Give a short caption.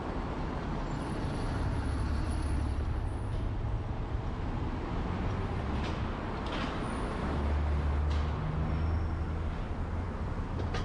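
City road traffic running close by: cars and buses in slow, heavy traffic, a steady mix of engine and tyre noise with brief higher tones and clicks here and there.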